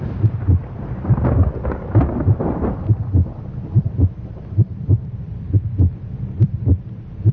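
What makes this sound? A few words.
rumble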